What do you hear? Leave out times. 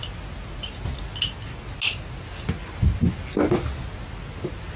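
Scattered faint clicks and light knocks of a VCR video head drum assembly being handled, with a small screwdriver working on its screws.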